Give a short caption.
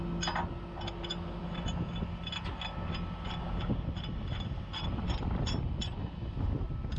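A heavy truck's diesel engine running steadily.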